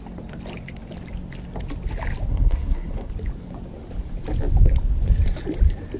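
Water splashing and sloshing in low swells as a hooked thick-lipped grey mullet thrashes at the surface beside a landing net, with a few small knocks.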